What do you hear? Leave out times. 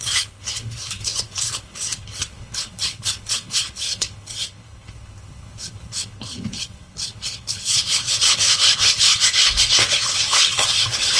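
Shaving brush lathering shaving soap onto a bearded face.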